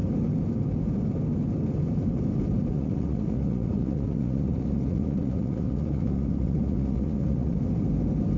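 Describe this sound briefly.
Airbus A320 cabin noise over the wing: the jet engines' loud, steady rumble with a faint whine above it as the airliner moves along the runway for takeoff.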